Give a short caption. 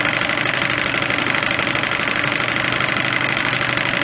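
Stuart 10H single-cylinder horizontal model steam engine running steadily on live steam, with a fast, even beat, turning a small dynamo.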